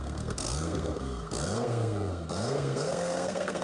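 Honda K24 four-cylinder engine in a Toyota MR2 revved through its twin-outlet exhaust: three quick blips that rise and fall in pitch, then held at a steady higher speed over the last second.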